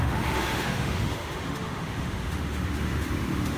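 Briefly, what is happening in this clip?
Street traffic.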